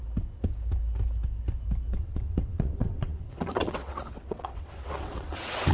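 Hand tamper thudding on loose soil at about four strikes a second. This gives way to the rustle of a plastic dimpled membrane being laid. Near the end comes a loud rushing hiss as loose fill slides out of a tipped wheelbarrow.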